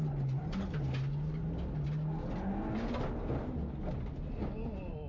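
Citroen C2 rally car's engine heard from inside the cabin, its revs dropping and picking up unevenly as the car slides off the road into sand, with grit and stones clattering against the car. The engine note dies away near the end.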